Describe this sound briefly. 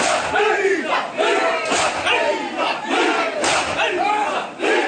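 A crowd of men performing matam.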